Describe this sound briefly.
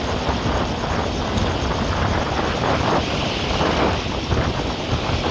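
Wind rushing over the microphone of a moving bicycle, with the tyres rolling on a tarmac path, a steady noisy rumble that flutters a little throughout.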